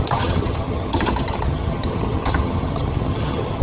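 Typing on a computer keyboard: clusters of key clicks in the first half and a single keystroke about two and a half seconds in.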